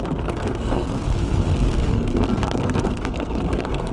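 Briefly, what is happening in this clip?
Rain pattering on a Hyundai Venue's roof and windscreen while it drives on a wet road, heard from inside the cabin: a dense patter of drop ticks over a steady low rumble of tyres and engine.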